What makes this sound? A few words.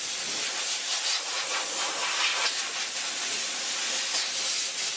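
air jet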